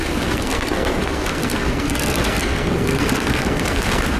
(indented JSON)
{
  "title": "parquet floor Kunst Historische Museum, Vienna",
  "date": "2011-06-03 16:05:00",
  "description": "wonderful creaky old parquet floor of this grand Museum",
  "latitude": "48.20",
  "longitude": "16.36",
  "altitude": "194",
  "timezone": "Europe/Vienna"
}